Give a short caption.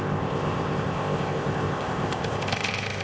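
Steady mechanical hum from a Mitsubishi Evo 8 with the ignition switched on to test its idle control solenoid.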